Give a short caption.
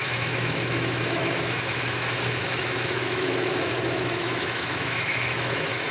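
Boxford lathe running while a parting-off tool cuts into a spinning aluminium bar.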